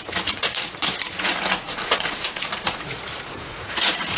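Irregular light clicks and taps, with one louder click near the end.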